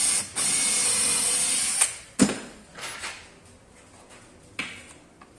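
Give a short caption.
Two short runs of a small power tool cutting wood.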